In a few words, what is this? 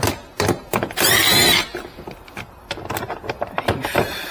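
impact driver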